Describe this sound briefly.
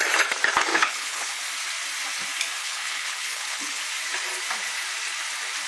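Food sizzling steadily in a hot frying pan.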